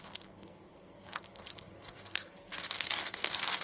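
Thin plastic packaging bags crinkling as they are handled: a few light rustles at first, then a louder stretch of dense crinkling in the last second or so.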